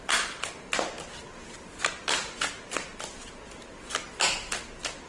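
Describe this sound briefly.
Tarot deck being shuffled by hand: a run of irregular sharp card clicks and snaps.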